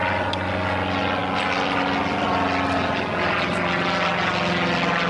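A Cessna 150's stock 100 hp four-cylinder engine and propeller running steadily, with its pitch dropping slightly about three and a half seconds in.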